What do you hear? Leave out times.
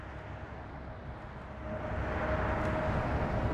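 Iowa Interstate 6988, a Chinese QJ class 2-10-2 steam locomotive, working past with its train rolling on the rails.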